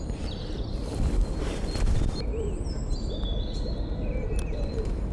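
Small birds chirping in the background, short high notes repeated every so often over a steady low outdoor rumble; two dull knocks come about one and two seconds in.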